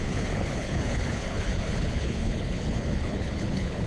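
Steady wind blowing across the microphone over small waves washing onto a sandy beach.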